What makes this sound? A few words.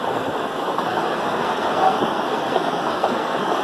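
stream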